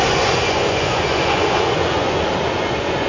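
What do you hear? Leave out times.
Shinkansen bullet train passing at high speed.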